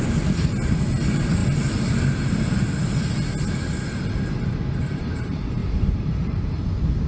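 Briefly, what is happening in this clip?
Diesel-hauled track-inspection train passing: locomotive diesel engines running and steel wheels on the rails.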